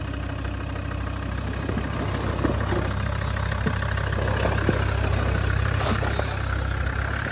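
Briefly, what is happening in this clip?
Land Rover Discovery Td5's five-cylinder turbodiesel engine working off-road.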